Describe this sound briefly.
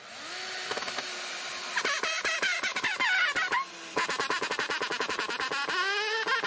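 Cordless drill driving wood screws through a thin board into a wooden block, running in three spells.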